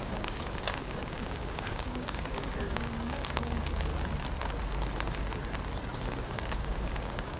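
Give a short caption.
Steady rain falling on umbrellas and wet pavement.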